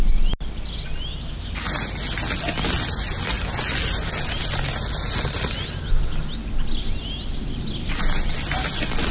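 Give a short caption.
Birds chirping in the background.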